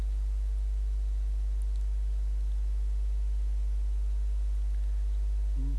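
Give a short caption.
Steady low electrical mains hum with its evenly spaced overtones, filling the recording.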